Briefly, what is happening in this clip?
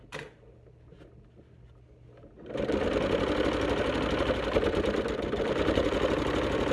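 Electric home sewing machine stitching at speed, a fast steady needle rhythm.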